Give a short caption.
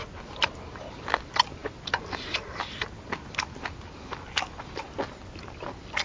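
Close-miked chewing and biting of braised kimchi with pork belly: an irregular run of many short, sharp wet mouth clicks.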